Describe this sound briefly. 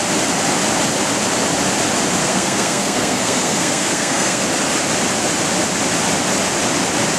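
Waterfall pouring into a plunge pool: a steady rush of falling water.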